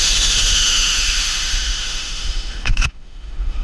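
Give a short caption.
Zip-line trolley pulleys running along a steel cable: a rushing hiss with a whine that rises in pitch as the rider picks up speed and falls as he slows.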